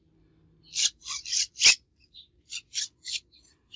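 Vinyl LP sliding out of its paper lyric inner sleeve: a string of short papery rustles and scrapes starting about a second in, with one light knock about two seconds in.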